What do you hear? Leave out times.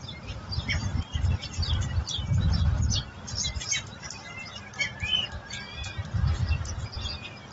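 House sparrows chirping.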